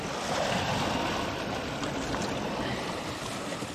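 Surf washing against the rocks, swelling to its loudest about a second in and then easing off, with wind rumbling on the microphone.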